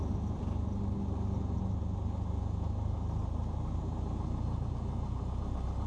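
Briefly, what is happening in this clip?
Cessna 172S's four-cylinder Lycoming engine and propeller running at low power, heard inside the cockpit as a steady low drone.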